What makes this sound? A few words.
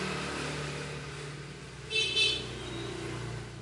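vehicle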